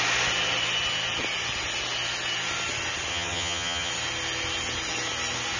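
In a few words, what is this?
angle grinder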